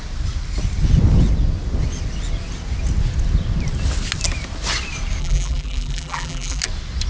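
Wind buffeting the microphone, an uneven low rumble that rises and falls, with a few sharp clicks in the second half.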